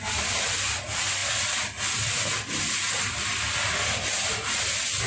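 Cloth wiping chalk off a blackboard: about eight even rubbing strokes, a little more than one a second.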